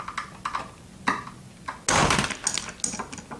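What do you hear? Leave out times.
Large metal pliers clicking, knocking and scraping against the pinion end of a Subaru WRX STI power steering rack as it is worked on by hand: an uneven run of sharp metallic clicks.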